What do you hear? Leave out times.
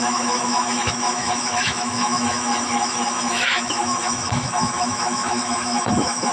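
Steady high-pitched chirring of night insects, crickets, throughout, with several sharp knocks and taps scattered through it.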